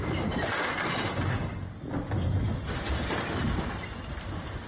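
A wheelie bin tipped by the lift of a Terberg rear-loading bin truck, its rubbish crashing out into the hopper: one loud rush about a second in, then two shorter crashes a second apart, over the truck's low running rumble.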